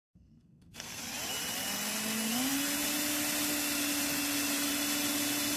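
Cordless drill running, its twist bit boring a hole through the thin wall of a plastic tub. The motor starts about half a second in, steps up in pitch a little before two and a half seconds in, then holds a steady whine.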